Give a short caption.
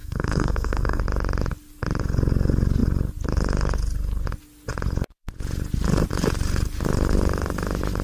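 Domestic cat purring steadily in a slow rhythm.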